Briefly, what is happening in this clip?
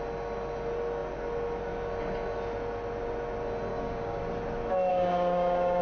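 XTOOL automatic key cutting machine milling a track-cut Mercedes key blank, its motors running with a steady whine and hum.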